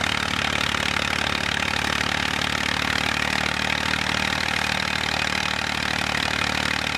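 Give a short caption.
Massey Ferguson tractor engine running steadily while driving a wheat thresher, the thresher's drum and pulleys adding a dense, steady mechanical clatter and whir.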